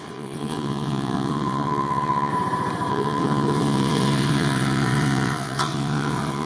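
An engine running with a steady hum, growing louder about a second in and easing off slightly after five seconds.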